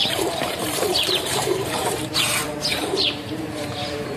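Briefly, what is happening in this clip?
Hand milking into a steel pail already half full of milk.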